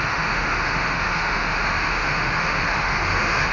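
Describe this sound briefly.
Steady, even noise of road traffic and running vehicle engines.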